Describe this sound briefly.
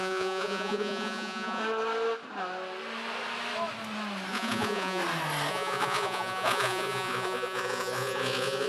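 Race-prepared hatchback's engine driven hard through a slalom, revs climbing under full throttle and dropping several times as it brakes, shifts and accelerates again.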